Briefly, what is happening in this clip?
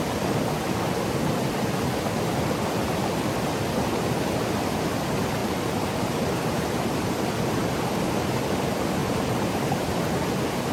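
Small mountain creek rushing and splashing over rocks in a steady, even rush of water.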